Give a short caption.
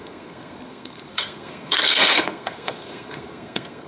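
Metal bar clamps and a wooden chair being handled on a workbench: scattered clicks and knocks.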